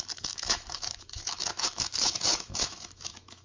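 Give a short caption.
Foil wrapper of a Prizm football card pack being torn open and crinkled by hand.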